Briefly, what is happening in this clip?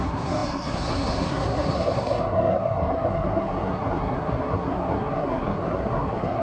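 1977 Siemens-DüWag U2 light-rail car running at speed, heard from inside the car: a steady rumble of wheels on rail with a couple of held humming tones.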